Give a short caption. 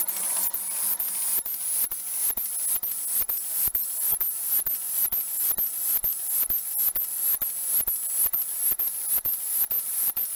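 Ball lollipop double-twist wrapping machine running, its mechanism cycling in a fast, even rhythm over a steady hum.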